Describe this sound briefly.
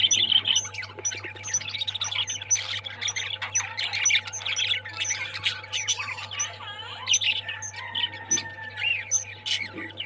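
A flock of budgerigars chattering, chirping and squawking non-stop.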